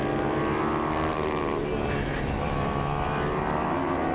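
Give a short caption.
Four-stroke single-cylinder pit bike engine heard from onboard at full racing pace, revving up hard along the straights and dropping back into corners, over and over.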